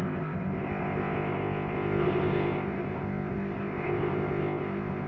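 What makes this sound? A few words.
van engine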